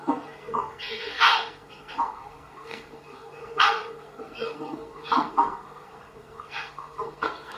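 Recorded audio from a CCTV microphone played back by a DVR through a TV's speaker: short separate sounds every second or so over a steady low hum.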